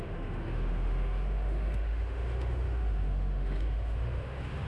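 Mitsubishi L200's 2.5 diesel engine running under light load as the pickup pulls away slowly over snow, a steady low rumble that eases off slightly near the end.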